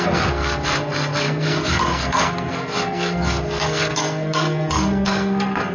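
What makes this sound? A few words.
hand saw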